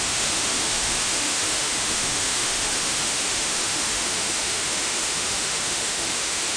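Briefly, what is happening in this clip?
Small waterfall pouring into a shallow rocky pool, a loud steady rushing of falling and splashing water.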